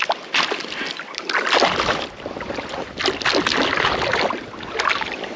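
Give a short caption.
Water sloshing and splashing in uneven surges, with scattered clicks and knocks.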